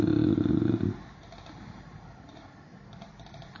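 A voice holding a drawn-out syllable that trails off about a second in, then a quiet stretch with a few faint computer mouse clicks, the clearest near the end.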